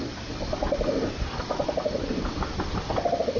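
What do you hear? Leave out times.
Bird-of-paradise giving a run of about five buzzy calls, each falling in pitch.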